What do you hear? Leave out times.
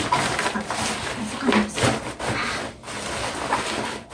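Backpack rain cover rustling and crinkling as it is folded and smoothed by hand, with short crackles throughout.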